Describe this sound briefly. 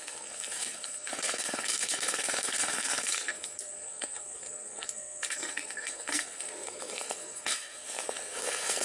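Airsoft guns firing: a few single sharp cracks spread out.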